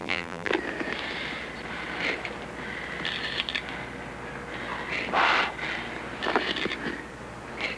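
Low background noise broken by scattered short rustles and scrapes and a few brief hissing bursts, the loudest a little past the middle.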